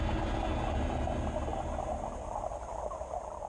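A low rumble with a soft, flickering hiss above it, fading steadily away to silence: the tail of the soundtrack dying out.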